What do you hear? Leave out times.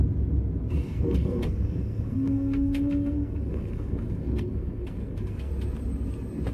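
Running noise heard inside a Thalys high-speed train carriage as it rolls into the station.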